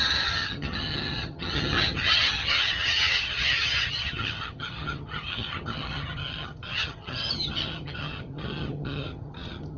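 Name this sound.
gull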